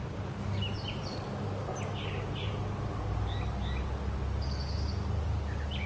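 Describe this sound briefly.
Small birds chirping in short, scattered calls over a steady low background rumble.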